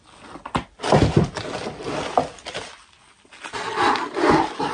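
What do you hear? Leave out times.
Handling noise from a pair of rubber-soled sneakers being lifted out of a tissue-lined shoebox: rustling with sharp clicks and soft knocks. It comes in two short bouts after a quiet start.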